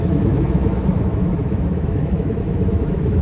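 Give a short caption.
Steady low rumbling drone with a few faint held tones above it, no beat: an ambient "sound of space" track, presented as electromagnetic frequencies from space probes converted into audible sound.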